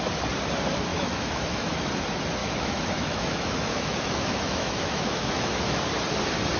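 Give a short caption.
Floodwater rushing across a race track and pouring in torrents through gaps in a trackside wall: a loud, steady rush of water.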